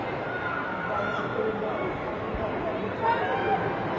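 Pitch-side sound of a football match in a near-empty stadium: faint, distant calls and shouts of players on the pitch over a steady background, a little louder just after three seconds.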